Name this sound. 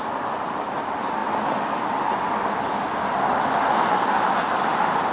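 road traffic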